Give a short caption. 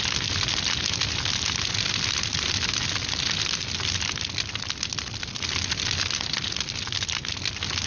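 Large wildfire burning: a steady rushing noise thick with many small crackles and pops.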